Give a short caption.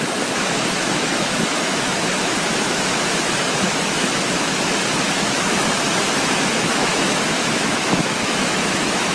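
Rhône floodwater churning out below the Vallabrègues dam gates.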